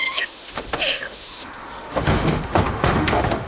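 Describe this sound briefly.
A 1980 Ford F-350's radiator being worked loose in its engine bay.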